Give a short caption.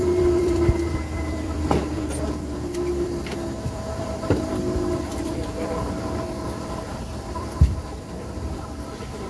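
Steady low hum inside a parked airliner's cabin.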